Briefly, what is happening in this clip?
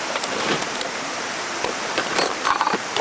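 Steady rush of a valley stream, overlaid for the first two-thirds by frequent light clinks and knocks of camp gear being handled.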